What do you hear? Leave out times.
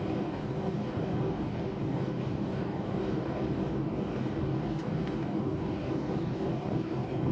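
Steady cabin drone of a Boeing 737-500 in flight: its CFM56-3 jet engines and the airflow, heard from a seat over the wing while the plane descends through cloud.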